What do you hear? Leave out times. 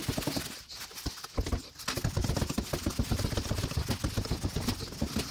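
High-pressure shock pump being worked by hand to pressurise a suspension fork's air chamber toward 160 psi. A few separate strokes come first.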